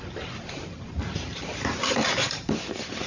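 Foam and cardboard packing being handled in an opened box: scattered rustles and knocks, with a short sharp click near the end.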